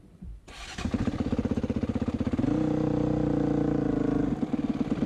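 Honda CRF450X's single-cylinder four-stroke engine starting up about a second in, then running under throttle as the bike pulls away, the revs held steady for a couple of seconds before easing back.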